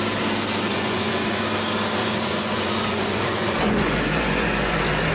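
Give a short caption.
Wood-Mizer LT70 hydraulic bandsaw mill sawing a cherry log into boards: the band blade cuts through the wood over the steady running of the mill's motor. The sound changes abruptly in tone several times.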